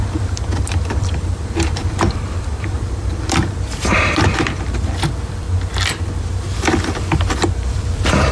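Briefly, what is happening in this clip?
Scattered light clicks and taps of a screwdriver and small metal parts being handled while an RC car's chassis and brake cam assembly are taken apart.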